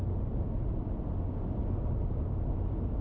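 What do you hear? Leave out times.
Steady low rumble of tyre and wind noise heard inside a car's cabin at highway speed, with a low drone that swells and fades now and then.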